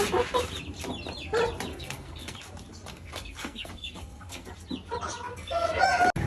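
Several backyard chickens clucking and squawking in short, rapid calls, the alarm calls of hens being chased to be caught. The calls cut off suddenly near the end.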